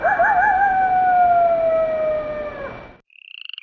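A single long wolf howl, wavering at the start, then sliding slowly down in pitch and breaking off about three seconds in. Rapid pulsed trills start near the end.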